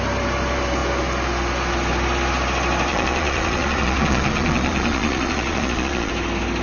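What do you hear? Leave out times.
Massey Ferguson 385 diesel tractor engine running steadily while pulling a loaded tipping trolley.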